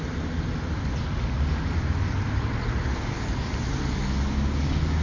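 Steady road traffic: a low vehicle engine hum with tyre hiss on wet roads.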